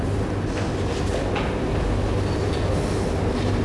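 Steady low hum and hiss of room background noise, with a few faint knocks in the first two seconds.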